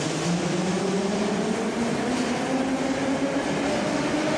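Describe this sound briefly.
Metro train pulling out of the station.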